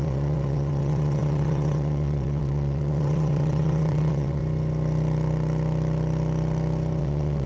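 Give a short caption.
Yamaha BT1100 Bulldog's air-cooled V-twin engine heard from on board the moving motorcycle, running at a steady cruise.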